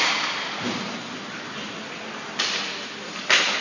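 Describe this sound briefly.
Ice hockey play.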